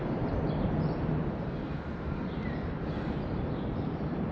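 Steady city street ambience: a low traffic rumble, with a low engine hum that fades out about one and a half seconds in, and small birds chirping now and then.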